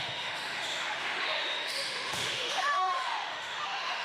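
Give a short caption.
Players and spectators talking and calling out in a large gym, with the sharp hits of a volleyball during a rally.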